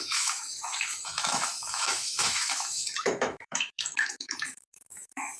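Bath bomb being squeezed and crumbled by hand under bathwater, with irregular splashing and sloshing of the water as the hand works it, the splashes thinning out near the end.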